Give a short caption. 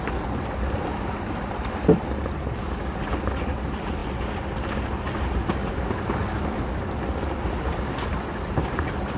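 Steady low rumble of a small fishing boat's engine running, under wind and water noise, with a few sharp knocks from rope and gear against the boat.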